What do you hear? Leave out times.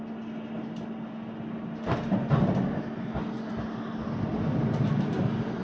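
Steady running noise of an electric train heard from inside the passenger car: a constant hum over a rumble.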